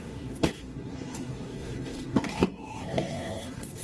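A few sharp clicks of coins and small items set down on a shop countertop, with two short beeps about two and three seconds in, over a steady low hum.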